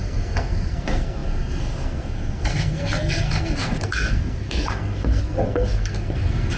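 Working bakery sounds: scattered sharp clicks and knocks over a steady low hum, with faint voices now and then.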